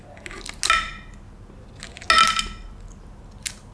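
Two sharp clinks with a short ring, about a second in and again just past two seconds, with a few fainter clicks between, as cooked blue crab and its shell are handled over a metal serving tray and glass dish.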